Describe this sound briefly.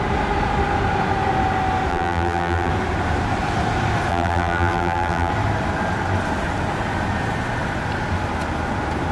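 Fire engine and ladder truck responding with their warning sirens and horns sounding steadily, over the rumble of their diesel engines and street traffic.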